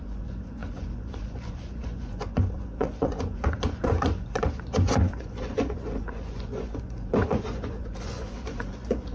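3D-printed plastic nose section knocking and clicking against the model bomber's fuselage as it is pressed into place: a run of light taps, with two louder knocks, one a little past the middle and one about three-quarters through, over a steady low hum.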